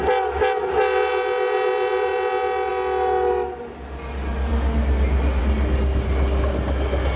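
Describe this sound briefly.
Metra MP36 locomotive horn sounding for a grade crossing.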